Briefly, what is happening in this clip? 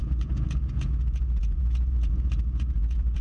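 Helicopter in flight heard from inside the cabin: a steady heavy rumble of engine and rotor.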